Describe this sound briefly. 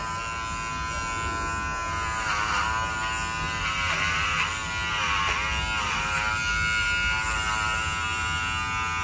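Small handheld electric pet clipper buzzing steadily as it trims the fur between a dog's paw pads. Its pitch dips briefly several times as it works through the fur.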